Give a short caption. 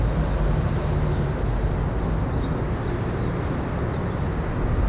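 Steady low rumble of a car driving slowly on city streets, heard from inside the car.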